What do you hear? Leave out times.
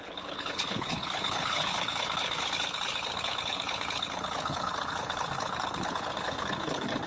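Mercedes-Benz Actros truck diesel engine idling steadily after a fresh engine-oil and filter change, run to check the service.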